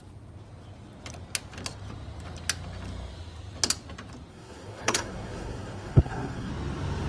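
Scattered sharp metallic clicks and clinks of a hand socket driver working the nut that holds a car horn to its mounting bracket, with the sharpest click about five and a half seconds in. A low steady hum runs underneath.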